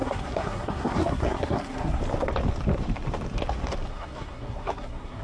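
A Toyota RAV4's aired-down tyres rolling slowly over a loose gravel and rock trail: irregular crunches and stone clicks over a steady low rumble from the vehicle, with wind on the microphone.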